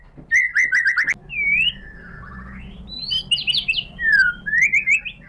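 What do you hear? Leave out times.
White-rumped shama (murai batu) singing: a run of short, varied phrases of rapid repeated notes, trills and slurred whistles, with brief pauses between them.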